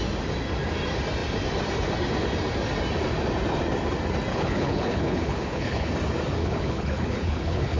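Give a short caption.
Freight train cars rolling past on the near track: steel wheels clicking steadily over the rail joints in a clickety-clack, with the continuous noise of the passing cars.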